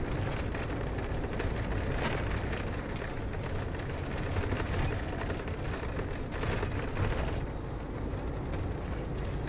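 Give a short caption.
Steady noise of a vehicle moving along a road: tyre and wind noise, with a few brief louder swells.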